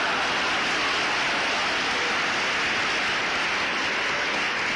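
A large audience applauding: a loud, steady wash of many hands clapping, with no single voice standing out.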